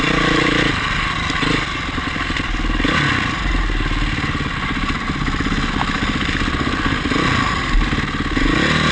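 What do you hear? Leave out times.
Dirt bike engine heard from the rider's helmet camera, its revs rising and falling as it is ridden along a rough trail, with rattling and thudding of the bike over the bumps.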